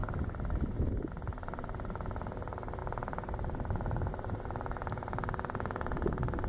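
Robinson R22 Beta II helicopter on approach: its two-blade main rotor and piston engine running steadily, heard as a rapid, even beat.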